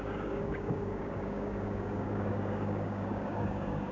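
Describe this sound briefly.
Motorboat engine running at a steady speed, a constant low drone.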